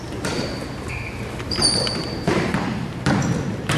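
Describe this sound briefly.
Basketball game sounds on a hardwood court: the ball bouncing in sharp knocks and sneakers squeaking in short high chirps, several times, echoing in a large gym.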